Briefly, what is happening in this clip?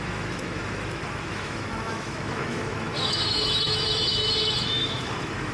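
Steady rumble of street traffic.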